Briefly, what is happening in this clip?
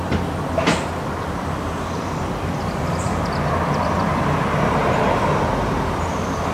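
Outdoor background noise.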